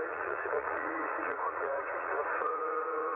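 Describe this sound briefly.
Voices of distant stations received over a Yaesu FT-450 transceiver in lower sideband on CB channel 27. The sound is thin and band-limited, and the words are hard to make out. Steady whistling tones come and go over the speech.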